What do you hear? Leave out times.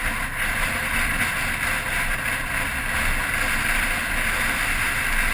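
Touring motorcycle's engine running at steady road speed, with wind rushing over the microphone.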